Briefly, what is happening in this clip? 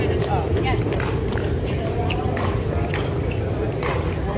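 Voices talking with frequent, irregular sharp pops of pickleball paddles striking balls, over steady low background noise.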